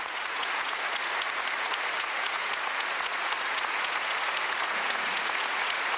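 Large audience applauding with dense, steady clapping.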